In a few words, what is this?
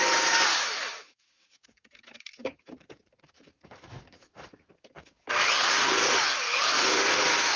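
belt sander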